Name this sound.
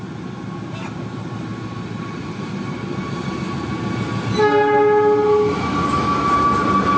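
train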